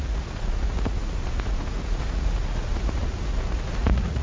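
Steady hiss and low hum of an early-1930s film soundtrack, with a few faint clicks and one sharper click about four seconds in.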